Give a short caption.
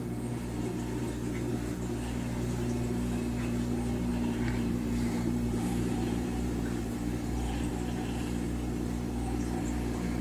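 Steady low electrical hum of reef aquarium pumps and equipment, an even drone that does not change.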